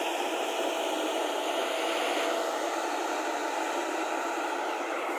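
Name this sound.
construction machinery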